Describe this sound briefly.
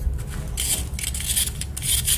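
Utility-knife blade shaving the edge of a pressed baking soda disc in quick, repeated dry scraping strokes, each shedding powder.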